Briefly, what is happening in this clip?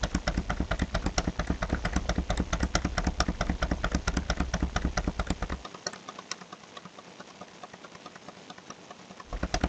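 A rapid, steady run of small clicks. They are louder.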